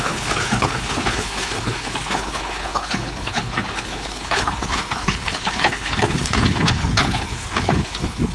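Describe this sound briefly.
Heavy diesel construction machinery working.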